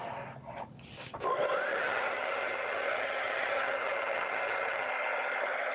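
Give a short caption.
Handheld hair dryer running steadily to dry wet acrylic paint, a rush of air with a thin steady whine.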